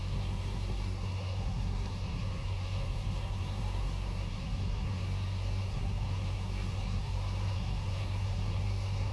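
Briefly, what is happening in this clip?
Cessna 172's piston engine and propeller droning steadily in cruise, heard inside the cockpit.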